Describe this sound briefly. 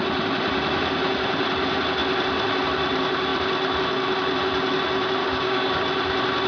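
A rebuilt Halm Super Jet two-color offset envelope press running at production speed, feeding envelopes: a steady fast mechanical clatter over a constant hum.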